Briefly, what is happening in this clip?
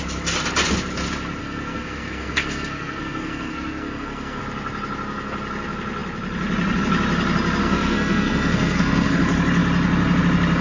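Kubota compact tractor's diesel engine running steadily while it works its front loader and grapple.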